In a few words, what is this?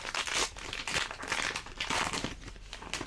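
foil wrapper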